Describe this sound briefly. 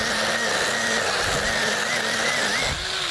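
Cordless electric mini chainsaw cutting into a longan tree trunk, its motor whine wavering in pitch as the chain works through the wood.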